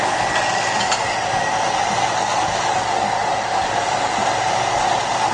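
Thermomix-style kitchen robot blending salmorejo of tomato, bread, garlic, oil and pitted cherries at maximum speed: a steady motor whir with a thin high whine.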